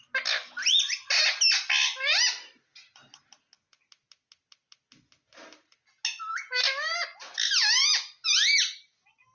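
Indian ringneck parakeet calling in high, squeaky bursts of rising and falling notes, in two spells with a pause of a few seconds between them. During the pause there is faint, quick tapping of its beak on a phone screen.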